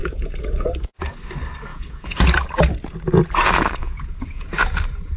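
Water splashing and sloshing around a small fishing boat over a low steady rumble, with a few sharper splashes in the second half.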